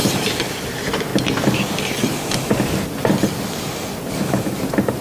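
A cleaning rod pushing a dry cotton patch down a muzzleloader's rifle barrel: faint rubbing of the patch in the bore with scattered light clicks and taps of the rod. This is the dry-patching step that wipes solvent and loosened fouling out of the bore.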